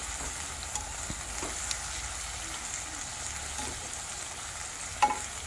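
Masala gravy of a small fish curry sizzling steadily in a pan, with a spatula gently stirring and turning the fish, now and then lightly scraping the pan.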